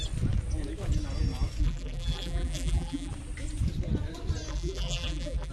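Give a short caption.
Low, uneven rumble on a handheld phone microphone carried outdoors, with faint high chirps and faint distant voices in the background.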